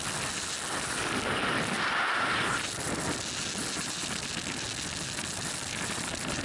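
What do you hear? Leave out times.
Freefall wind rushing over the camera microphone of a skydiver, a loud steady rush that swells and eases as the body's position changes.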